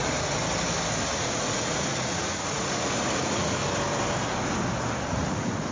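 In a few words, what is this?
log truck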